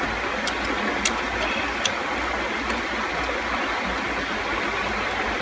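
Low, steady rush of a rocky stream flowing, with a few faint clicks now and then.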